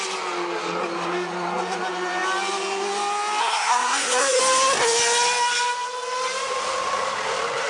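Single-seater race car engine at high revs. Its pitch drops as it slows into a bend, then climbs steadily as it accelerates out. There is a quick upshift about four and a half seconds in, after which it keeps pulling.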